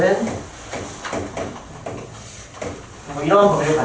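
Chalk tapping and scraping on a chalkboard as a short inequality is written and circled, a series of separate sharp clicks in the middle, with a man's voice briefly at the start and again near the end.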